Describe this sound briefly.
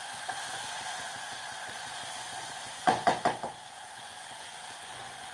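Red kidney beans and boiled meat sizzling as they fry in ghee in a pot, a steady hiss.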